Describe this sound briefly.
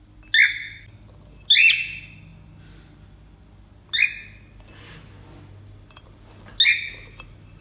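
Cockatiel giving short, sharp single-note calls, about fourteen of them: a quick run of four.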